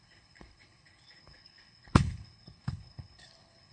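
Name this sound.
knocks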